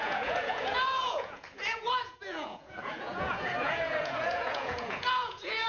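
Several people's voices talking over one another, the words indistinct.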